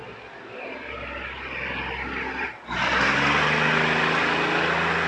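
Diesel railcar train pulling out of a station: a low engine rumble builds, then, after a brief break about two and a half seconds in, the train runs close by with a loud engine note slowly rising in pitch as it gathers speed.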